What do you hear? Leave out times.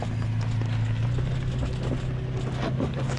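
Toyota Tacoma pickup crawling slowly over a rocky trail: a steady low engine drone, with rocks and gravel cracking and popping under the tyres.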